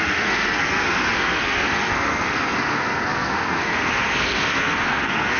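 Water rushing over rocks in a shallow stream, a steady, even rush.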